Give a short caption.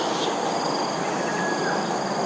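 Insects calling steadily with high constant tones over a low background hiss, while a bird gives several runs of quick repeated trilled notes.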